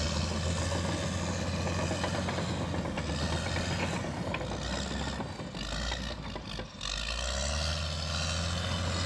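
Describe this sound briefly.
Caterpillar D6R LGP crawler dozer's diesel engine running steadily as the machine drives and manoeuvres.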